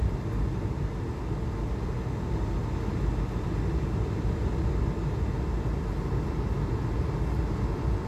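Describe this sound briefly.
Airbus A220-100 heard from the cabin at takeoff thrust: its Pratt & Whitney PW1500G geared turbofans run steadily with a deep rumble and a steady high hum as the jet lifts off and climbs.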